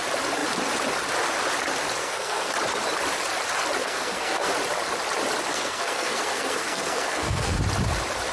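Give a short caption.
Stream water rushing steadily through a breached beaver dam, with a few short low rumbles.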